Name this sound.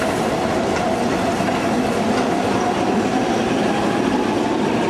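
tram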